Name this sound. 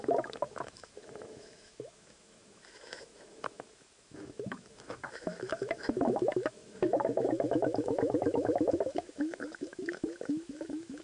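underwater water noise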